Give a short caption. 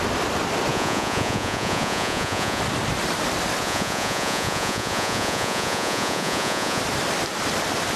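Waterfall rushing steadily as it pours into a rock pool.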